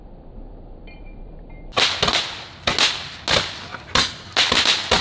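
Fireworks going off in a rapid, irregular series of sharp cracks, about ten of them, starting about two seconds in.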